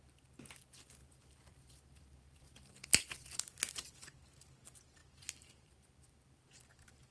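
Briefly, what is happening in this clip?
Glossy glitter slime squeezed out of a plastic bottle and stretched by hand, making sticky clicks and crackles in clusters.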